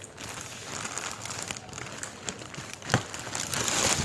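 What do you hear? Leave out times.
A large clear plastic bag rustling and crinkling as it is pulled off a photocopier.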